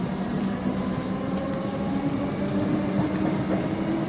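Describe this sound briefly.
Melbourne suburban electric train passing and picking up speed: a steady rumble of wheels on rail, with a motor whine that rises slowly in pitch and grows louder.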